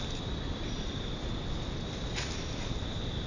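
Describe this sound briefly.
A steady high-pitched insect trill.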